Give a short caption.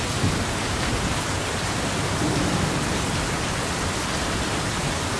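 Steady, even hiss like falling rain.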